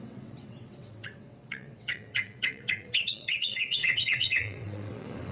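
Striated grassbird (cucak koreng) singing one phrase. It starts with a few spaced notes, which speed up and rise in pitch and loudness into a fast rattling warble, then stop abruptly. There is a faint low hum underneath.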